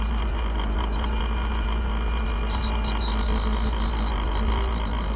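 A 1/2 HP, 3,450 RPM bench grinder-buffer motor running steadily with a low hum, while its wire wheel scrubs against a rusty axe head with a continuous hissing scratch, stripping the rust.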